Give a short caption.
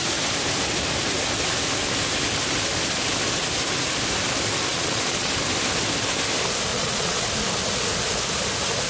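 Steady rush of water: a small waterfall splashing into a pool and a shallow stream running over pebbles.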